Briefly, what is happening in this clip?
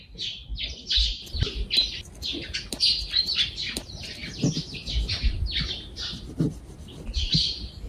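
Small birds chirping, a run of short high chirps repeating all through.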